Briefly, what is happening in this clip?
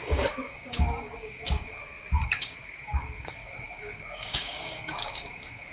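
Boiled balut eggshell being picked and peeled off by fingers: irregular small crackles and clicks.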